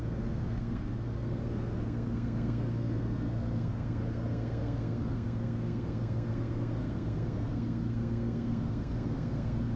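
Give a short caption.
Propeller aircraft engine and propeller droning steadily in cruise, heard inside the cockpit, with airflow noise.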